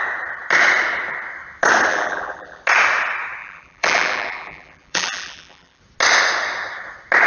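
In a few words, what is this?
hand clap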